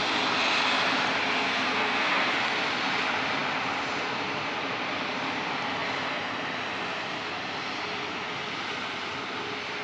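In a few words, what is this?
jet engine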